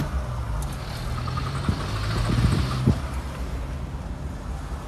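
Fiat Panda 900ie's 903 cc four-cylinder engine running as the car is driven slowly, heard from inside the cabin, with a few sharp knocks between about two and three seconds in.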